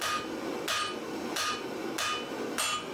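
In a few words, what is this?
hammer and anvil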